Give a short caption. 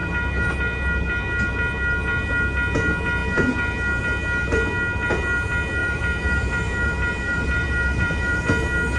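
Amtrak Pacific Surfliner bi-level passenger cars rolling steadily through a grade crossing, a low rumble with scattered clicks of wheels over the rail joints. The crossing bells ring without a break over it.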